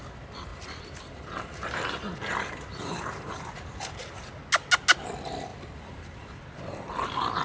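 Shar-pei puppies growling in play as they wrestle, in two rough bouts. Three quick, sharp, loud sounds come close together a little past the middle.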